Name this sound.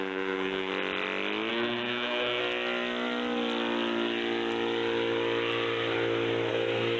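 autogyro engine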